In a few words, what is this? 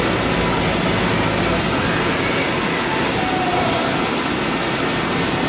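CNC lathe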